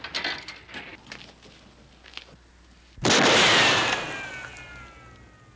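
A single gunshot from a western film's soundtrack about three seconds in: a sudden loud blast with a ringing tail that falls in pitch as it dies away over about two seconds. A few light clicks and knocks come before it.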